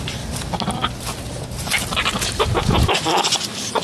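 Hens clucking: a scatter of short, irregular calls from the flock.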